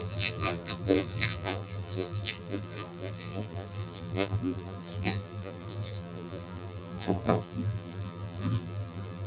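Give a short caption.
Crunching and chewing of raw green mango slices.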